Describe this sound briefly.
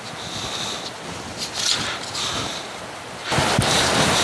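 Small metal clicks and clinks as the sector arms are fitted back onto a dividing head's index plate by hand.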